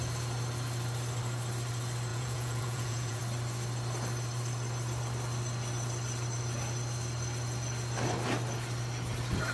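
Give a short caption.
South Bend metal lathe running with a steady hum while a homemade fly-cutter turns an aluminum sphere.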